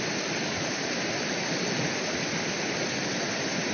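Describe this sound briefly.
Steady rush of flowing river water, an even hiss that does not change.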